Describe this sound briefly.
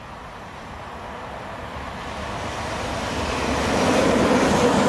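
Freight train of covered hopper wagons passing close by on the rails.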